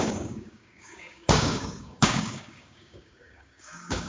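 Gloved muay thai strikes slapping into handheld focus mitts: four sharp smacks, the last one weaker, each echoing briefly in a large hall.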